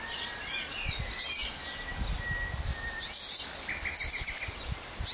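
Nightingale singing short, varied phrases, with a quick run of repeated notes in the second half, over low rumbling bumps.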